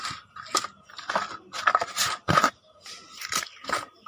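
Potting mix of manure, sand and sandy loam scooped by hand into a cut-down plastic container: a quick series of short gritty scrapes and crunches of soil against plastic.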